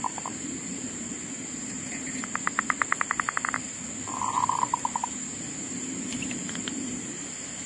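Zebra dove (perkutut) calling in three short bursts of rapid staccato notes, each a quick train of even pulses, with the longest in the middle. A steady high hiss runs underneath.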